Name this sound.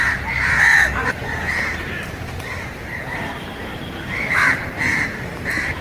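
crow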